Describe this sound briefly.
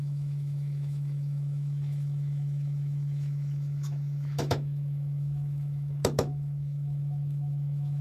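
A steady low hum, with a few sharp light clicks and taps from handling the pan and ingredients.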